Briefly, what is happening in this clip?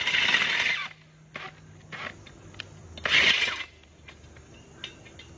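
Makita cordless earth auger's electric motor driving the spiral bit into grassy ground, run in short bursts on the trigger.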